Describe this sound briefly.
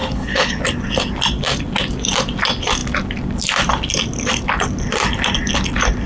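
Close-miked chewing and crunching of a fried, breaded corn dog: a dense, irregular run of crisp crackles and mouth clicks as the crust is chewed.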